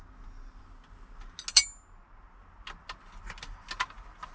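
Light clicks and taps of small metal parts and tools being handled at a truck's steering column, with one sharp metallic clink about two seconds in that rings briefly.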